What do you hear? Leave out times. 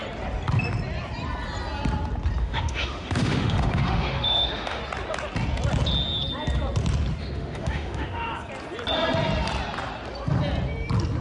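Volleyball being played in a gym hall: players' voices calling out, and several sharp smacks of the ball being hit.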